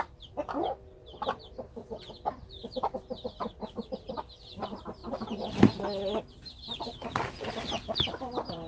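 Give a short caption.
A brood of chicks peeping almost without pause in quick, high chirps, with mother hens clucking among them.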